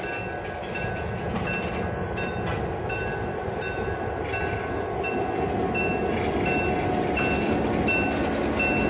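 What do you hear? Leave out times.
A slow-moving passenger train's railroad cars rolling past, steel wheels clicking on the rails over a steady high whine.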